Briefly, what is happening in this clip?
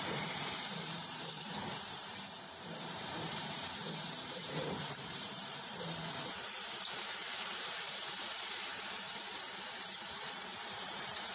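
CO2 laser cutting machine running as it cuts wood: a steady hiss of air at the cutting head, with a faint motor hum underneath.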